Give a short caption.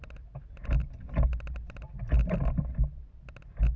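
Fishing reel's line-out clicker ratcheting in quick bursts of sharp ticks as a catfish takes line off a rod in its holder: a strike. Low thumps come with several of the bursts.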